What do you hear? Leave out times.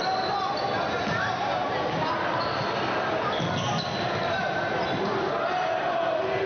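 Basketball game sound in an echoing school gym: a ball dribbled on the hardwood court, sneakers squeaking now and then, and the crowd and players talking and calling out throughout.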